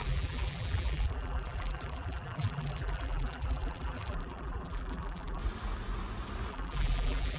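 Vehicle engine running with a low rumble under a steady hiss of rain. The sound changes abruptly about one and a half, four and a half and six and a half seconds in.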